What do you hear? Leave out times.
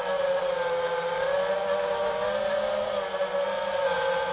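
FPV racing quadcopter's motors and propellers whining at a steady, slightly wavering pitch as it flies low.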